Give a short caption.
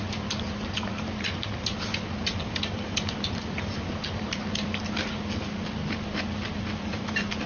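Close-up eating sounds: boiled squid being chewed, with many small wet clicks and smacks scattered throughout, over a steady low hum.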